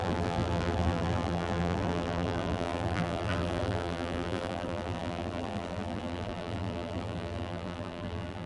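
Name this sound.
freight train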